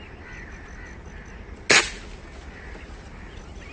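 A single airgun shot about two seconds in: one sharp crack that dies away quickly. Faint bird calls run underneath.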